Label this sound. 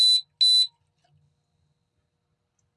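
CO2 alarm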